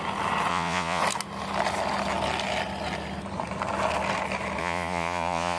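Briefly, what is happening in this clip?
Plastic wheels of a toy cement mixer truck rolling along the painted top of a wall as it is pushed by hand.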